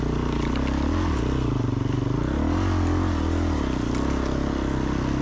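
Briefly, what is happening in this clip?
A vehicle's engine running continuously while being driven, its revs rising and falling.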